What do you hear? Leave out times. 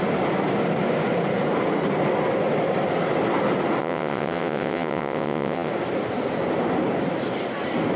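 Taipei Metro train pulling out of the station and accelerating into the tunnel.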